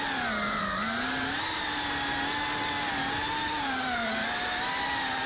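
FPV racing quadcopter's brushless motors and propellers whining loudly, the pitch dipping and rising as the throttle changes, over a steady rush of propeller wash.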